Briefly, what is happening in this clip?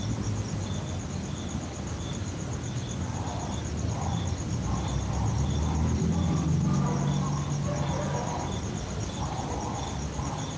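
Crickets chirping.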